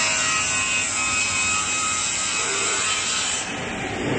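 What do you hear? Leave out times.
Sliding table panel saw cutting lengthwise through a wood panel.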